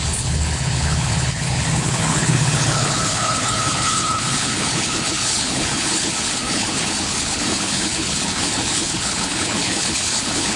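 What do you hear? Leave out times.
Passenger trains hauled by HGMU-30 diesel-electric locomotives passing close on parallel tracks.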